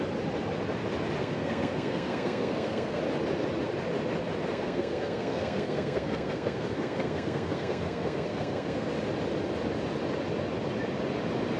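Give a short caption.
Freight train cars, covered hoppers giving way to tank cars, rolling past with a steady, even noise of steel wheels on the rails.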